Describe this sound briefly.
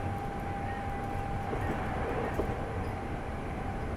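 Inside a Hankyu 8300 series electric train (Toyo GTO VVVF inverter) running at speed.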